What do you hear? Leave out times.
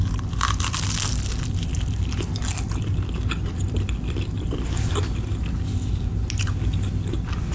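Biting into and chewing a deep-fried empanada: crisp crunches of the fried pastry crust and chewing.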